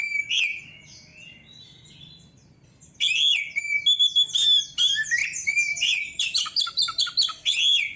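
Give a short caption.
Oriental magpie-robin of the black-breasted form (kacer dada hitam) singing.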